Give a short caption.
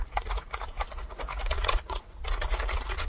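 Typing on a computer keyboard: a quick, uneven run of key clicks.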